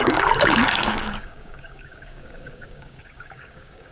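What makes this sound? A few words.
water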